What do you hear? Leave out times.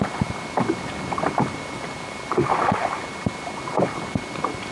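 Water lapping and slapping against the hull of a small fishing boat at sea.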